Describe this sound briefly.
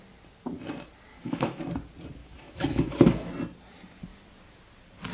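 Metal lathe pulleys and a steel shaft being handled and slid together on a wooden workbench.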